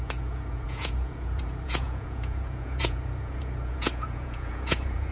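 A permanent 'forever' match rod struck against the striker strip on the side of its keychain case: six short, sharp scratches about a second apart, each failing to catch a flame.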